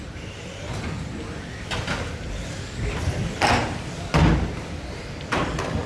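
GT12 1/12-scale electric RC racing cars lapping an indoor track, with soft tyre swishes as they pass. Sharp clattering knocks come about three and a half seconds in, again under a second later (the loudest), and once more near the end, typical of the cars hitting the track barriers.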